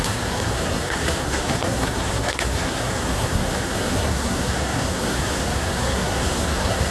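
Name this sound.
rushing noise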